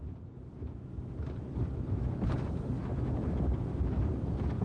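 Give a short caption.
Wind rushing over the microphone on a moving boat, with a steady low rumble underneath.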